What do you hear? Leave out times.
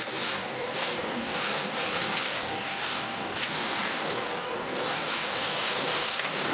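Automatic sleeve sealer shrink-wrapping machine running, a steady mechanical hiss with a faint hum underneath.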